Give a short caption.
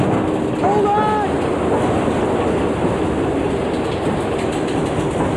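Wind machines, a jet engine and large fans, blasting a stage set with a loud, continuous rush of simulated tornado wind.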